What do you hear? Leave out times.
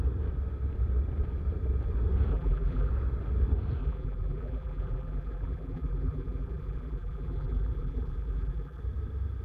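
Wind buffeting the helmet-mounted camera's microphone on a moving Honda motorcycle, a steady fluttering rumble, with the bike's engine and road noise beneath it.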